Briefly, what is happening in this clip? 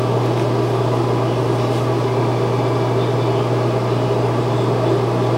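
Steady low mechanical hum, like a small fan motor running, with an even background hiss and no change in level.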